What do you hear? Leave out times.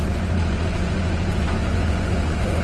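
School bus engine idling steadily, a constant low hum.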